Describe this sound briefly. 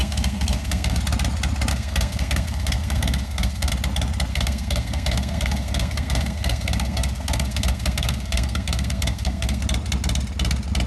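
A 2000 Titan Indy 500 Limited Edition motorcycle's 1833cc four-stroke 45-degree V-twin idling steadily, with an even, rapid pulse from the exhaust and no revving.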